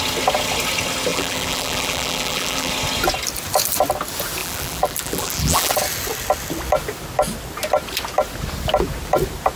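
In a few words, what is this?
trolling motor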